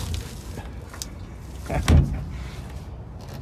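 Heavy metal clunk from an old semi truck's cab door about one and a half seconds in, after a fainter knock near the start.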